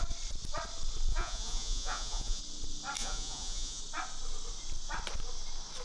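A dog barking repeatedly, quickly at first and then about once a second, over a steady high hiss.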